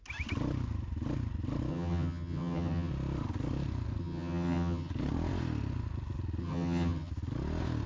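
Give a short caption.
Off-road motorcycle engine revving up and down over and over as the rear wheel spins, trying to get grip uphill on leaf-covered ground.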